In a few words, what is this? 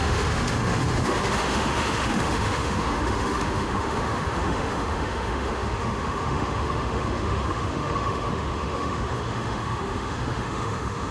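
tractor engine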